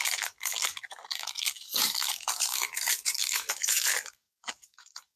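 Foil trading-card booster-pack wrapper crinkling loudly as it is handled and the cards are pulled out, for about four seconds. A few faint short clicks follow.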